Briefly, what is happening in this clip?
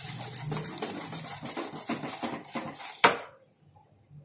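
Wire whisk beating thick gram-flour batter in a stainless steel bowl, the wires scraping and clinking rapidly against the metal.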